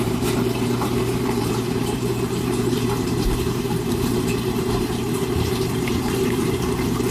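Steady low electric hum with a faint watery hiss, like a pump or motor running continuously; a single light knock about three seconds in.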